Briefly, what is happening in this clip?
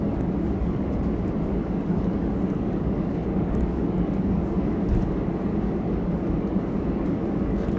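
Steady cabin noise of an Airbus A320 taxiing: the engines at low idle thrust and the low rumble of the airframe rolling on the taxiway, with a couple of faint clicks.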